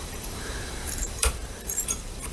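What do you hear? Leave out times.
Small metal parts jingling and clinking as the metal fittings on a wooden trap lid are handled by hand.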